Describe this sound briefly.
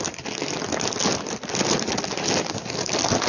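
Thin plastic packaging of a vacuum-sealed bundle crinkling and rustling in irregular crackles as hands work the bag open and pull it off.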